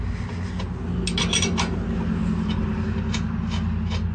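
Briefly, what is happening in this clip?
Wrench clicking on the rear axle nut of an e-bike's hub-motor wheel as the nut is loosened.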